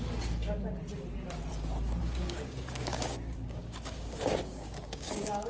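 Laminated cardboard die-cut decorations being flipped through and handled, giving soft rustles and several short clicks, the sharpest a little before the end, over faint talking and a steady low rumble.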